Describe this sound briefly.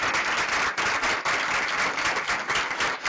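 An audience applauding.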